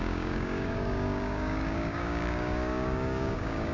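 KTM motorcycle engine pulling under throttle, its pitch climbing slowly through one gear, then dropping at a gear change near the end. Wind rumbles on the microphone throughout.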